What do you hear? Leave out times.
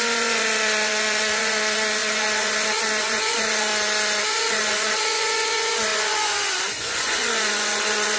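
Power drill running a step drill bit through a stainless steel bucket wall: a continuous grinding whine with a squealing tone that wavers in pitch as the bit works through the tough metal.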